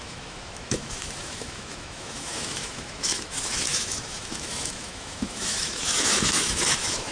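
Gloved hands rustling and tearing through dry moss and forest litter while picking mushrooms, with a few small clicks and a louder crackle about six seconds in.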